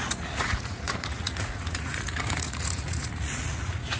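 Irregular crackles and clicks over a steady low rumble: movement and handling noise from a phone camera being carried about.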